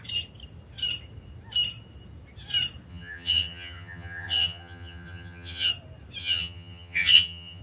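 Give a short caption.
Grey francolin calling.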